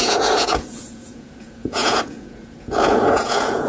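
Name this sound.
marker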